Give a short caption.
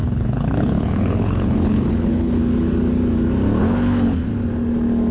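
Can-Am Outlander XMR 1000R ATV's Rotax V-twin engine under way.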